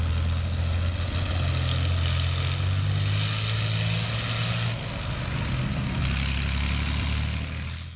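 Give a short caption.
BMP-1 infantry fighting vehicle's UTD-20 six-cylinder diesel engine running steadily as the tracked vehicle drives across a field.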